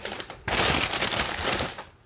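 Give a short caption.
Paper fast-food bag and paper food wrapper crinkling and rustling as they are handled close to the microphone, in three loud bursts with quieter rustling between.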